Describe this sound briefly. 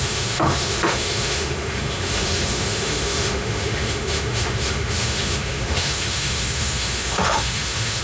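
Kitchen tap running steadily into a metal sink as greens are rinsed, with about five sharp clunks of dishes and utensils on the sink and counter.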